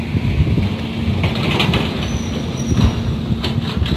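Wind buffeting the microphone as a steady low rumble, with a short knock about three seconds in.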